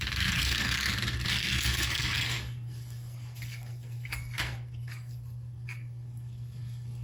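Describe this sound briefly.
HO-scale model train cars handled and pushed along the track by hand.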